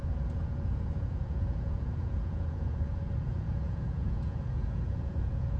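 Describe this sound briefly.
Steady low rumble of a Caltrain passenger train running along the line, heard from inside the car, with a faint steady hum over it.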